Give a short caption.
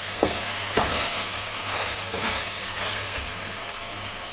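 Chicken, cabbage and capsicum sizzling in a hot pan while being stirred with a wooden spoon, with scattered knocks and scrapes of the spoon against the pan.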